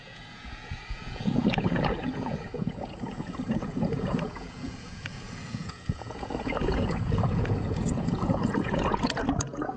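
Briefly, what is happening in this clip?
Scuba diver breathing through a regulator underwater.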